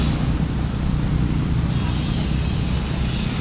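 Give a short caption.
Steady outdoor noise.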